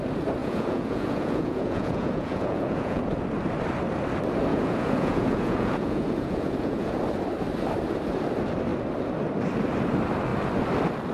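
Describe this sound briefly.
Heavy wind buffeting the camera microphone as the bicycle rolls downhill at speed, a steady low roar.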